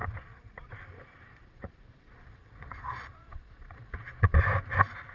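Wind rushing over a head-mounted camera's microphone as a paraglider pilot on skis moves down the snow. Skis scrape over the snow, with scattered knocks and a cluster of loud bumps a little after four seconds in.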